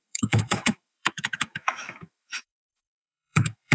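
Typing on a computer keyboard in quick runs of keystrokes, then a pause of about a second before a few more keys near the end.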